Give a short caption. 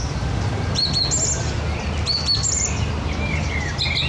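Outdoor ambience fading in: small birds chirping repeatedly in short high calls over a low, steady background rumble.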